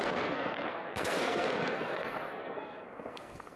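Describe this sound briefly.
Nico Flash Bang firecrackers going off.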